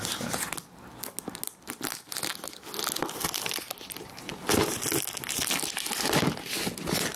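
Plastic shrink-wrap being torn and peeled off a model kit box, crinkling in many irregular sharp crackles.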